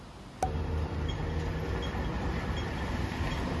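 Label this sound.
street traffic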